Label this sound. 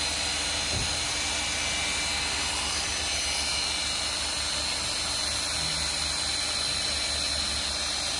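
hedge trimmer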